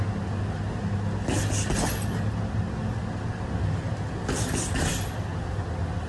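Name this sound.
punching bag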